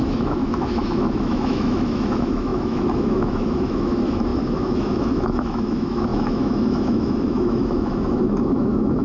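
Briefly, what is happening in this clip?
Steady rumble of wind and tyre noise picked up by a camera on a moving bicycle.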